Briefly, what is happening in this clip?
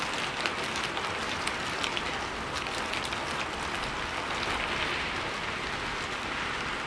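Steady rain falling on a rooftop, an even patter of drops with fine ticks throughout, from a library ambience recording.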